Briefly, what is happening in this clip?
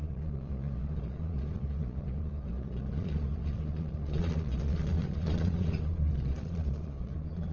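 Bus cabin noise at road speed: a steady low drone of engine and tyres, with scattered short rattles and clicks.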